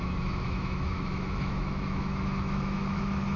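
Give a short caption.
Sport motorcycle engine running at a steady cruise, with wind noise rushing over the microphone.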